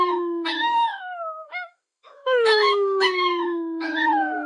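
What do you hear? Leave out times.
Pomeranian howling.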